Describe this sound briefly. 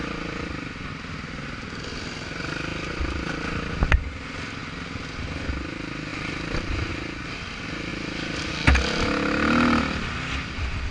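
Off-road motorcycle engine running under the rider, revving up and down on the throttle along a rough trail. Several sharp knocks cut through it as the bike jolts over the ground.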